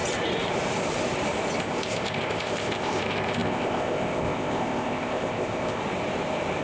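Steady running noise heard from inside a moving vehicle, with a short run of faint crackling clicks about two seconds in.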